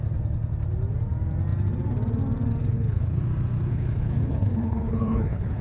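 Honda Gold Wing F6B's flat-six engine running with a steady low rumble, while cattle moo several times, the longest calls about two and five seconds in.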